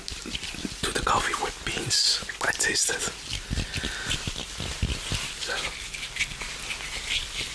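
Soft whispered speech close to the microphone, breathy and interspersed with short mouth clicks.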